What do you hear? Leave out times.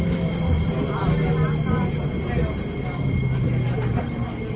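SMRT C751B (Kawasaki–Nippon Sharyo) metro train running along the elevated line, heard from inside the carriage: rumbling wheels on rail under a low motor hum that steps down in pitch as the train slows, with a thin steady high whine above.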